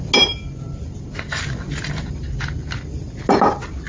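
Handling at an automatic bread maker: one ringing metallic clink about a third of a second in, then two sharp clicks close together near the end as the machine's plastic raisin dispenser tray is handled.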